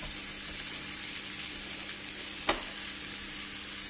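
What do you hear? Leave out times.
A potato and pea stuffing sizzling in a hot non-stick frying pan while it is stirred with a wooden spoon, a steady frying hiss.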